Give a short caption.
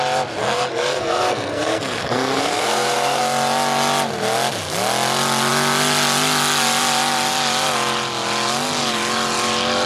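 Mud truck's engine revving hard as it spins its big tires through the dirt.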